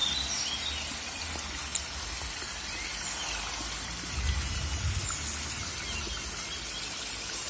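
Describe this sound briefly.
Storm runoff from a flash flood rushing steadily through a small creek channel, with birds chirping.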